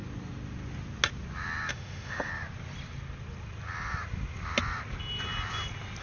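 A crow cawing repeatedly, about six short harsh caws spread through the last two-thirds, with a few sharp clicks in between.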